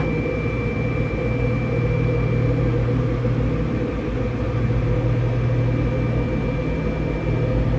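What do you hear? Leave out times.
Steady low hum of a small appliance motor or fan running, with a faint high-pitched whine over it.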